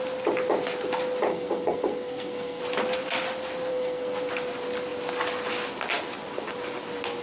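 Dry-erase marker writing on a whiteboard in a quick run of short strokes during the first two seconds, then a few scattered sharp clicks, the sharpest about six seconds in, all over a steady hum.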